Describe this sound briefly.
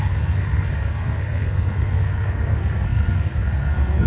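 Union Pacific diesel locomotive hauling a freight train, its engine giving a steady low rumble with a thin steady high tone over it.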